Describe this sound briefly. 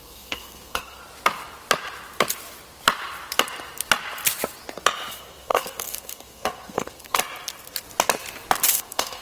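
A big axe hewing a wooden spoon blank held upright on a chopping stump.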